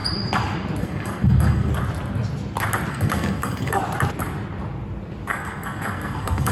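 Table tennis rally: the ball clicking sharply off the table and the bats in quick, irregular strokes, with one heavier thud about one and a half seconds in.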